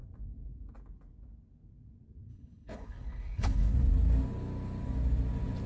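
RV propane generator starting up: a click about two and a half seconds in, then the engine comes on suddenly about a second later and keeps going with a low, pulsing drone.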